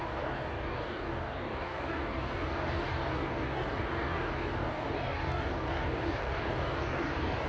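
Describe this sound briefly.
Norfolk Southern diesel freight locomotives approaching on a manifest train.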